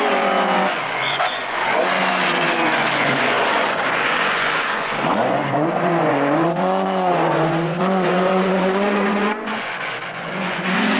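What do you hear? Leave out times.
Rally car engines revving hard on a gravel forest stage, the pitch climbing and dropping again and again with gear changes and lifts of the throttle.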